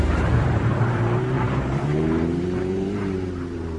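A motor vehicle engine running and revving, its pitch climbing over about a second and then dropping, the whole slowly fading.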